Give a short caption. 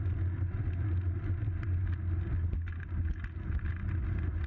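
Loud, steady low rumble of a bicycle riding on asphalt, heard through a seat-post-mounted GoPro Hero 2: road vibration through the mount and wind on the camera's microphone.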